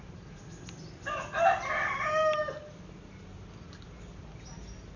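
A rooster crowing once, about a second in, lasting around a second and a half with a drawn-out falling end.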